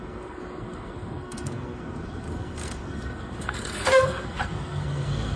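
Trials bike hopping up onto a boulder, its brake letting out a short, loud squeal about four seconds in, followed by a fainter one half a second later.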